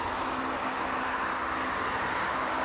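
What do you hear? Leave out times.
Airbus A380's four jet engines at takeoff thrust on the takeoff roll.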